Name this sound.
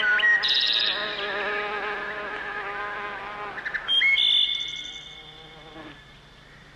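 insect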